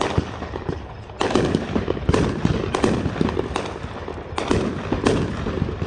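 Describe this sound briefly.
Aerial fireworks show: shells bursting in an irregular stream of sharp bangs, sometimes several close together, each trailing off in an echo.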